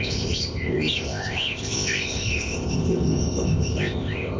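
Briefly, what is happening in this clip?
Caged cucak ijo (green leafbirds) singing: a fast run of short sweeping chirps.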